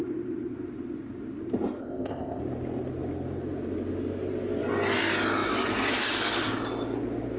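Car cabin road and engine noise, a steady low rumble, while driving. About five seconds in, an oncoming vehicle passes with a whoosh that swells and fades. Two short clicks come about two seconds in.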